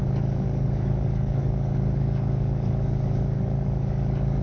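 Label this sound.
motorcycle engine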